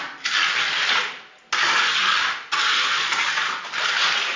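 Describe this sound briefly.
Wet concrete being mixed by hand in a plastic tub.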